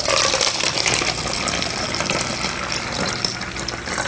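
Liquid tea poured from a ceramic mug through a small plastic funnel into an empty plastic squeeze bottle: a steady trickle as the bottle fills, with a few faint clicks.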